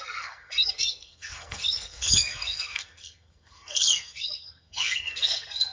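Birds chirping and calling: many short high chirps and quick gliding calls in clusters, with a brief lull about halfway through.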